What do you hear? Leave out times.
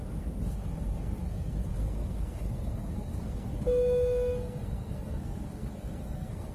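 Steady low rumble inside an Airbus A319 cabin during descent: engine and airflow noise heard from a window seat beside the wing engine.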